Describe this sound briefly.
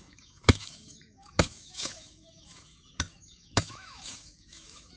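Curved machete chopping the husk off a green tender coconut.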